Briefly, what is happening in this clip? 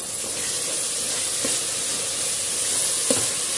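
Vegetables and ginger-garlic paste sizzling in hot oil in a metal pot, a steady sizzle that grows a little louder. A metal ladle stirs them, knocking and scraping against the pot a few times.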